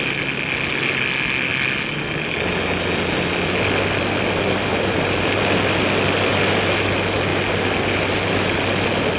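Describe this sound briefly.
Radio-controlled model airplane in flight, heard from its own onboard camera: the motor and propeller run with a steady high whine and a low hum over rushing air.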